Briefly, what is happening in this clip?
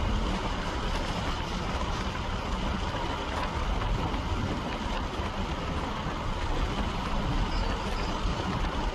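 Steady, even rumble of vehicle running noise with no distinct clanks, horn or other events.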